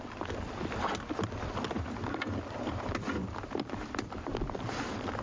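Hard rain on an open safari vehicle: many irregular sharp drop ticks close by, over a steady low rumble.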